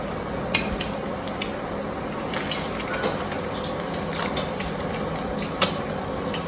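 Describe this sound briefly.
Egg and chapati cooking on a hot tawa: a steady sizzle with scattered small crackles and pops. A few sharper clicks against the pan, and a faint steady hum underneath.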